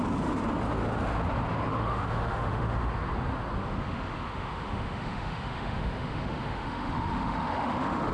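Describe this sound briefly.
Road traffic on a multi-lane avenue: cars driving past, a steady mix of tyre and engine noise that swells and fades as vehicles go by.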